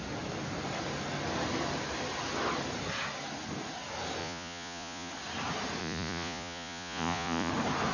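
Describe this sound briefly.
Pressure-washer jet spraying water against a car's alloy wheel and tyre, rinsing off the cleaning foam. The spray hiss rises and falls as the jet moves.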